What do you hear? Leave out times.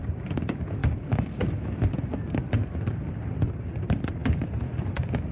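Aerial fireworks display.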